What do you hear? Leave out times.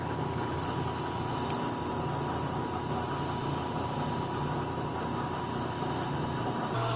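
A milling machine spindle runs steadily as an end mill cuts a flute in a brass part.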